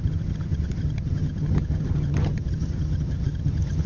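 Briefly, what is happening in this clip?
Wind buffeting the camera's microphone during a parachute descent under canopy: a steady, low rumbling rush.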